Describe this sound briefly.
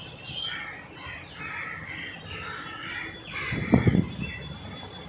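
Crows cawing, with other birds calling, in short repeated calls.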